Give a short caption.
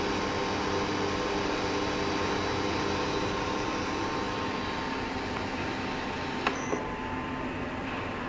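Water heating in a stainless steel pot on an induction cooktop, with small bubbles forming before the boil: a steady hiss over a steady hum from the hob.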